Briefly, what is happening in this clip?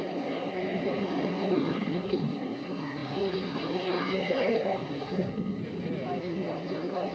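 Indistinct chatter of several people, no clear words, over a steady low rumble of background noise.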